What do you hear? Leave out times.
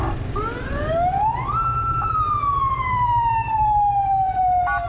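Emergency vehicle siren, first a fast warble.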